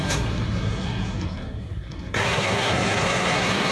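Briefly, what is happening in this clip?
Kioti compact tractor's diesel engine running while it pushes snow with a front plow blade, growing louder as it comes closer.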